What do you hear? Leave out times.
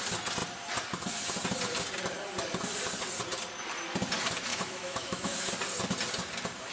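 Automated strawberry-punnet packaging machine running: continuous mechanical clatter with hissing from its pneumatic cylinders and air lines.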